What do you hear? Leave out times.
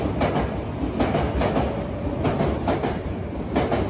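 Osaka Metro Midosuji Line 21 series subway train sounding its horn briefly as it approaches.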